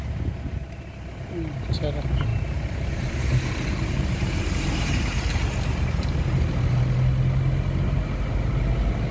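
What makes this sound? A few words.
car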